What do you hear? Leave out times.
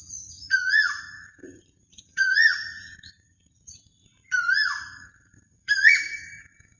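Asian koel calling.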